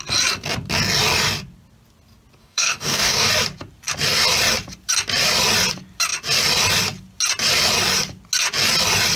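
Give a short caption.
Round chainsaw file rasping through the cutter teeth of a saw chain during hand sharpening.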